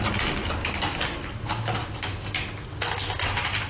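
Rapid, irregular typing on a beige full-size computer keyboard, its keys clicking over a low steady hum.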